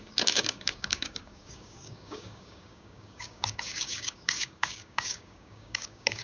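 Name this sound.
spoon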